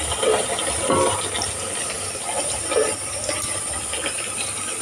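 Hot oil sizzling faintly in a kadai as a semolina pitha deep-fries, with a soft knock about a second in.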